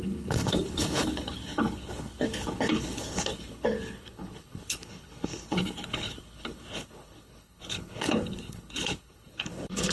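Irregular metal clinks, knocks and scrapes as an engine air compressor and its drive gear are worked by hand into the timing case of a crane's diesel engine. A steady low hum sets in near the end.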